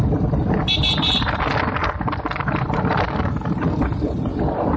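Steady rumble of a moving vehicle with wind buffeting the microphone, and a short, high horn toot about a second in.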